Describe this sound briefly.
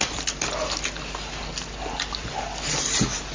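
Close-miked eating of chow mein noodles.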